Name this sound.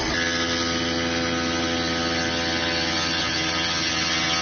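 CNC router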